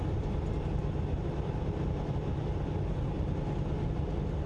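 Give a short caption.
Semi truck's diesel engine and road noise droning steadily from inside the cab at highway cruising speed.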